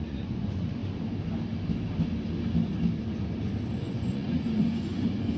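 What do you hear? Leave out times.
Passenger train coaches rolling out past the platform.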